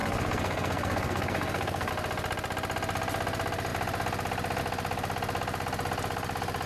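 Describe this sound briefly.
Two-wheel hand tractor's single-cylinder diesel engine running steadily with a fast chug.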